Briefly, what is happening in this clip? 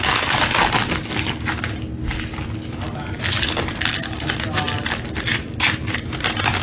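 Foil trading-card pack wrappers being torn open and crinkled by hand, in four spells of rustling with short quiet gaps between them.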